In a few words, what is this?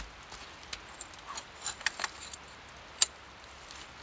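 tent poles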